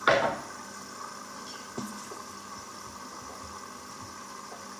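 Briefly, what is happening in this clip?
Hoover front-loading washing machine running a wash with its drum full of detergent foam: a steady hum from the machine.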